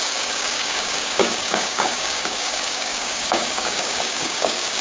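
Ojja sauce of shrimp, tomato and green pepper sizzling steadily in a frying pan as a utensil stirs it. The utensil knocks against the pan in a few sharp clicks, the loudest about three and a half seconds in.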